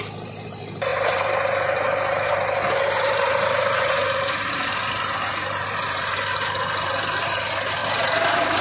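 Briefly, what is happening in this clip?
Diesel engines of a JCB 3DX backhoe loader and a Massey Ferguson 7250 DI tractor running steadily while the loader works the earth, with a few light clanks.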